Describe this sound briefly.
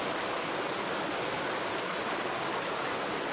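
Mountain stream rushing and splashing over boulders in small cascades, a steady wash of water noise.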